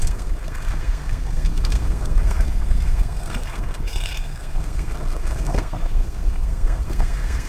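Steady low rumble of wind and sea around a small boat drifting on open water, with faint lapping of water at the hull and a few small clicks.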